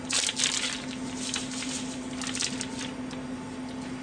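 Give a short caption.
Kitchen handling noise at a gas stove.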